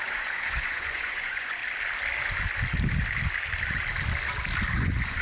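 Water pouring through a plastic watering can's rose onto soil in a planting hole, soaking it before a tree goes in: a steady hissing spatter. An uneven low rumble comes in about halfway through.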